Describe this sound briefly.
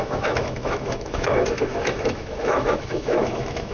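Light plastic clicks and rustles from a Devil Saviour DS-04 Smash transforming figure as its panels are untabbed and swung on their hinges.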